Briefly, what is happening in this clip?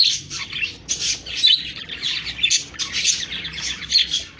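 Budgerigars chirping and warbling in a continuous chatter of quick, high, overlapping calls.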